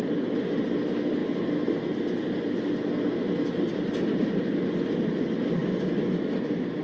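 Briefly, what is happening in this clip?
Van's RV-12's Rotax 912 four-cylinder engine and propeller running at low power while the aircraft taxis, heard from inside the cockpit.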